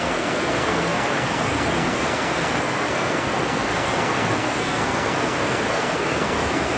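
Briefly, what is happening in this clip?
A steady, even rushing hiss with no breaks, as loud as the speech around it, with a faint thin high tone running through it.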